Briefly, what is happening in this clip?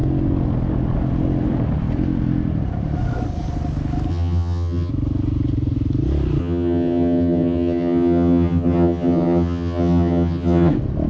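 450 cc motocross bike engine running hard under race load, its pitch rising and falling over and over as the rider opens and closes the throttle and shifts, with clattering from the bike over the track.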